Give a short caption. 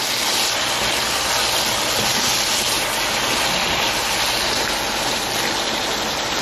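Vegan beef strips and broccoli in sauce sizzling steadily in a nonstick pan over a gas flame as they are stirred with a spatula.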